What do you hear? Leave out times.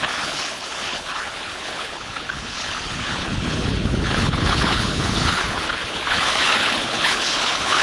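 Skis hissing and scraping over packed snow, with wind buffeting the microphone.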